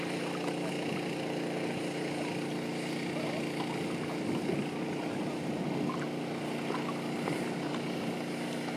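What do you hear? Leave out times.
Steady hum of a motor running at constant speed, with a few brief splashes from a dog wading in shallow water.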